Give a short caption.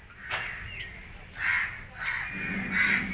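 Crows cawing again and again, over quick scraping clicks as fish scales are rasped off small fish against a bonti blade.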